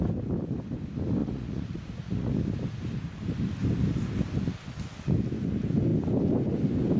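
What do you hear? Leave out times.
Mountain wind buffeting the microphone in gusts.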